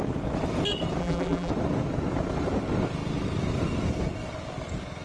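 KTM Duke motorcycle engine running as the bike rides along a street, with a brief horn toot about a second in. The engine sound eases off somewhat after about four seconds.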